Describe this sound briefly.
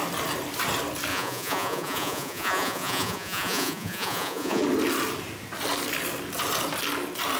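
Milk squirting from a cow's teats into a steel pail already holding milk, as it is milked by hand: a quick, steady rhythm of frothy squirts from alternating hands.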